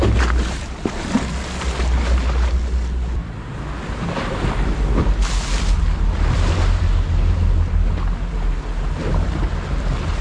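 Tour boat's motor running at sea, with water splashing and wind on the microphone. The low engine hum shifts about three and a half seconds in.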